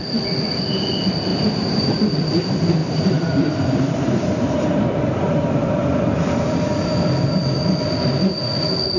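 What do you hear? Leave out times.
Rhaetian Railway Bernina line train running through a tight curve, heard from an open window: the steel wheels squeal in high, steady whistling tones that come and go several times, over the constant rumble of the running gear.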